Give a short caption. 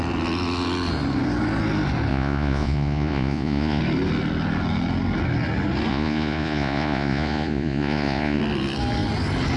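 Motocross dirt bike engine revving hard on a practice lap, its pitch climbing and dropping over and over with throttle and gear changes.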